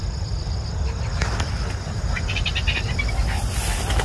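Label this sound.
insect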